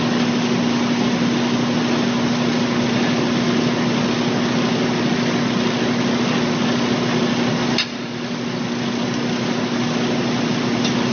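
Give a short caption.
Steady machine hum and fan noise.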